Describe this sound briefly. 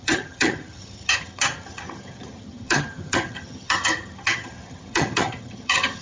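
Click-type torque wrench ratcheting and clicking as the big-end cap bolts of an RB25DET connecting rod are done up to about 15 N·m. The sound is sharp metallic clicks, many in pairs, at irregular intervals.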